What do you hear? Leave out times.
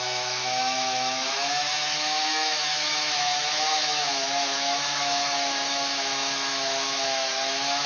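Chainsaw running at high revs while cutting wood.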